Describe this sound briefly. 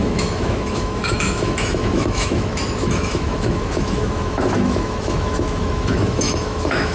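Chinese cleaver slicing bitter gourd on a thick cutting board: quick runs of crisp knocks as the blade chops through the gourd and strikes the board, with short pauses between runs.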